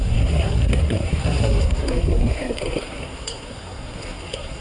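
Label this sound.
wind noise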